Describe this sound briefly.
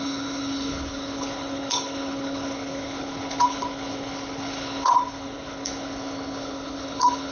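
Bottles, containers and utensils being handled while oils are mixed: scattered clinks and taps.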